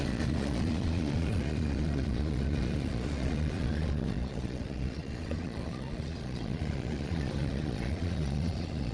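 Double-stack intermodal well cars of a Norfolk Southern freight train rolling past, a steady rumble of steel wheels on the rails that eases a little about halfway through.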